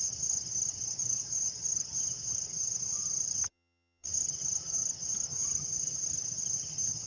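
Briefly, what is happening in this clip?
Crickets chirping in a steady chorus.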